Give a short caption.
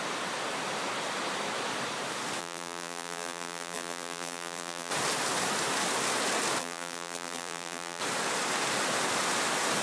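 Heavy rain falling on a lake and a covered wooden dock.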